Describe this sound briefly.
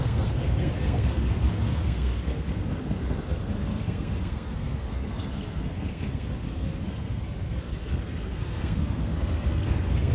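Double-stack intermodal freight train rolling past: a steady, loud rumble of steel wheels on the rails, with clickety-clack from the passing cars.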